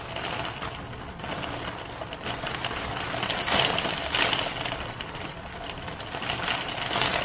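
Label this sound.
rain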